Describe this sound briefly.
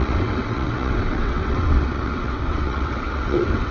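Riding noise from a Honda CBR250R cruising at about 55–65 km/h: steady wind rush on the microphone over the single-cylinder engine's hum and road noise.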